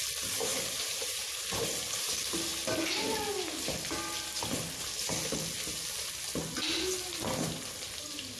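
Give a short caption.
Raw prawns sizzling in hot oil with onions and spices in a metal pot, stirred with a spatula that scrapes the pot, with occasional sharp taps.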